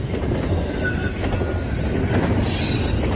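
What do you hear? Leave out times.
Double-stack intermodal well cars of a freight train rolling past with a steady rumble and clatter.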